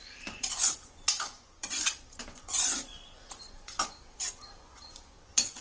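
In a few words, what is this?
spoon stirring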